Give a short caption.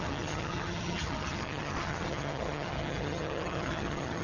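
Steady road and traffic noise of motor vehicles driving.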